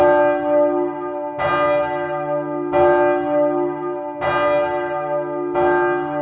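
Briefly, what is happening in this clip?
A large bronze church bell cast by Michiels of Tournai in 1957, swinging and rung by its clapper.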